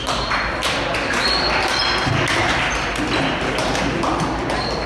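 Gymnasium ambience: sneakers squeaking on the hardwood court, scattered sharp taps and thuds, and indistinct chatter, echoing in the large hall.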